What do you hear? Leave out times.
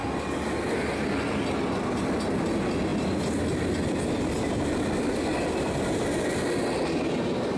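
Loaded freight train cars passing close by at speed: a steady loud rumble and clatter of steel wheels on the rails.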